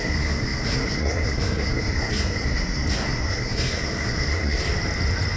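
Crickets chirring steadily and high-pitched, with a pulse about every three quarters of a second, over a low rumble and faint background voices.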